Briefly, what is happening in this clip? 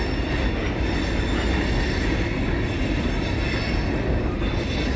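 Transfer freight train rolling past: a steady rumble of steel wheels on rail, with a faint high-pitched squeal of the wheels.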